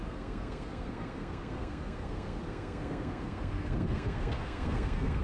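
Steady low rumble of road traffic, with wind buffeting the microphone in louder low gusts about three and a half seconds in and again about four and a half seconds in.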